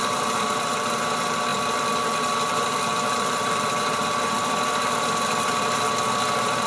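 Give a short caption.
Metal lathe running steadily, its motor and gearing giving a constant whine.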